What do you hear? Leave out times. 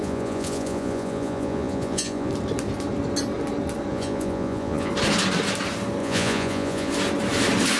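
Steel tongs and tool pieces clinking and knocking together as they are handled.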